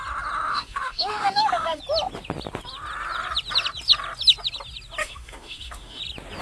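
A group of native chicks peeping in many short, high calls, with lower clucking calls among them. A short knock comes near the end.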